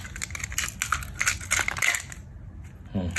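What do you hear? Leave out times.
Plastic case of a miniature circuit breaker being worked apart by hand: a run of small clicks, snaps and scrapes.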